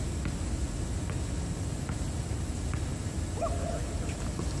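Basketball being dribbled on an outdoor hard court: four bounces about 0.8 s apart, then the dribbling stops a little after halfway.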